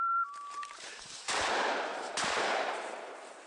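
Two shotgun shots about a second apart, each ringing out and fading through the woods, fired at a flushing woodcock that the hunter misses. They are preceded by a short loud two-note beep that steps down in pitch and a rushing noise.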